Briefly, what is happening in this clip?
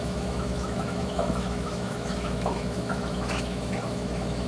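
Aquarium filter running: water trickling and dripping into the tank, with faint small splashes, over a steady low hum.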